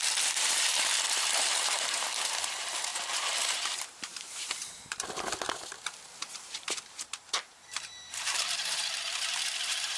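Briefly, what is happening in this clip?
Radio-controlled 4x4 plow truck driving through slushy snow: a steady high hiss of its motor, gears and tyres that stops and starts again several times as the truck halts and moves off.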